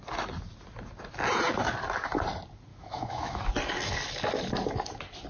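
Sequin confetti being shaken out of a small plastic bottle onto slime: two stretches of rustling and scraping, with a few sharp clicks of hard plastic.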